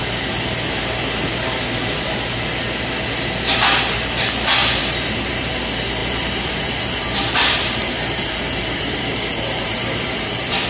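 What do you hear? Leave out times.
Steady hiss, with about eight brief, sharp noises scattered through as a hex key tightens screws on a spin indexer's spindle.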